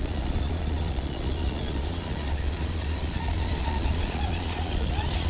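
Wind buffeting the microphone in uneven gusts. From about three seconds in, the faint whine of an RC rock crawler's small electric motor and gears comes in, wavering up and down in pitch as it approaches.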